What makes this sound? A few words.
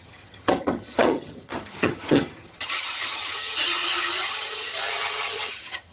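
cordless drill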